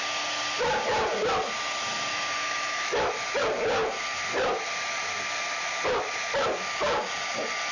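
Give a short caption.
Handheld hair dryer switched on a moment in and blowing steadily with a thin whine, while a dog barks at it again and again in short bursts of two or three barks.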